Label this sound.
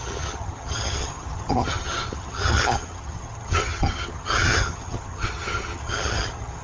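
breathing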